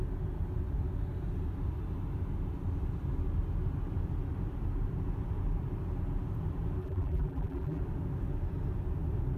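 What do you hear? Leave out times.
Tyre and road noise heard inside the cabin of an electric Tesla Model X moving slowly in traffic: a steady low rumble with no engine note.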